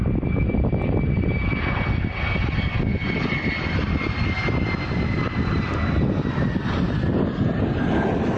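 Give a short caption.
F-16 Fighting Falcon's single jet engine rolling down the runway past the listener. A high turbine whine slides slowly down in pitch as the jet goes by, over a steady loud rush of engine noise.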